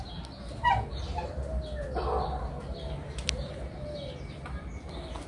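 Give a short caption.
Aviary birds calling.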